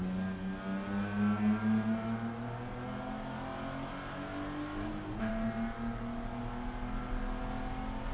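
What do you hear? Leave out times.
BMW Spec E46 race car's inline-six engine heard from inside the cabin.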